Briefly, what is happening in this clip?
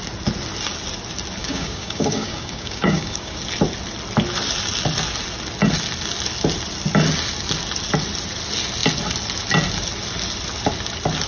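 Eggs sizzling in a cast-iron skillet while a spatula scrapes and knocks against the pan to scramble them.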